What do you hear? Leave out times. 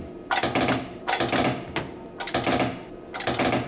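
Homemade battery spot welder firing over and over as thin nickel strip is welded onto lithium-ion cells.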